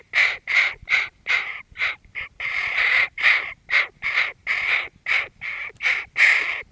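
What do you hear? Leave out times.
Hooded crow cawing.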